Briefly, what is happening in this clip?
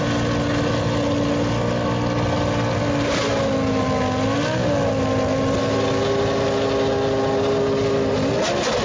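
Formula One car engines running at a fast, steady idle, several at once, with short throttle blips.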